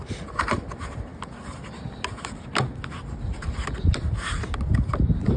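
A handful of sharp plastic clicks and taps over a low rumble as a black plastic trim cover is handled and pressed into place at a car's trunk opening. The sharpest click comes about two and a half seconds in.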